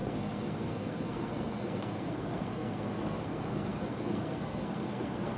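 Steady outdoor background noise with a faint low hum and no distinct sound events.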